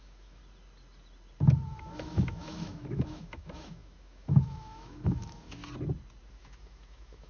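BMW E90's windscreen washer and wipers, run twice: each time a sudden start with a short electric whine from the washer pump, then the wiper arms knocking as they sweep the glass clean.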